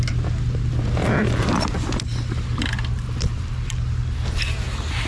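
Fishing boat on the water: a steady low hum with scattered sharp clicks and knocks of gear handled aboard, and a brief rustle about a second in.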